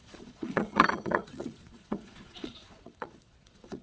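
A string of short wooden knocks and taps from the teeter-totter's plank and 2x4 blocks being handled. About a second in comes the loudest cluster, with a brief metallic ring from the steel axle rod.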